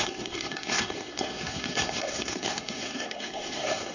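Cardboard mailer being torn open and handled, with crinkling packaging and a few sharp cracks, the loudest about a second in, as a plastic-wrapped DVD case is pulled out.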